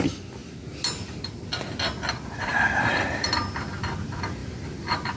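Scattered light clicks and taps of metal parts being worked by hand as a pulley is tapped into place on a riding lawn mower, with a brief scrape about two and a half seconds in.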